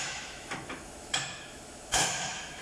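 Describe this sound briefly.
A hammer striking the steel of a car's crushed front-end structure during collision repair.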